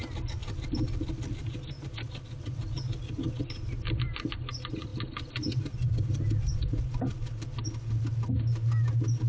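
Barn owl preening and scratching in a nest box: irregular rustling and scratching of feathers and wood-shaving bedding, with scattered clicks, over a steady low hum.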